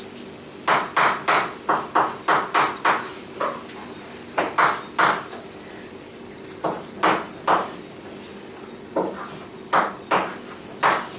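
Chalk tapping and scraping on a blackboard as a formula is written: short, sharp clicks in irregular strokes, some in quick runs of several.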